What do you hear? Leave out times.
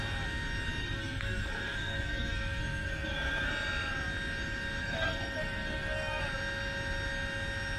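Steady cabin drone of a Lockheed C-130J's four turboprop engines and propellers in flight, heard inside the cargo hold: a constant low rumble with several unchanging tones over it. Short, faint voices come and go over the drone.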